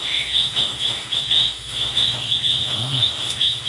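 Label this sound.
animal chirping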